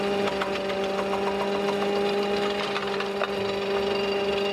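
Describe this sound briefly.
1/16-scale RC Supershark jaw crusher model running under load.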